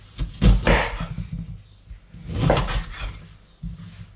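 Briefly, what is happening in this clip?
Kitchen knife chopping lettuce and slicing lemon on a wooden chopping board: runs of quick knocks of the blade against the board, with kitchen handling clatter in between.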